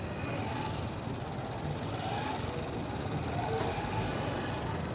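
Slow motorcycle and tricycle traffic heard from a motorcycle: a steady low engine rumble from the filming bike and the motorcycle-sidecar tricycles close around it.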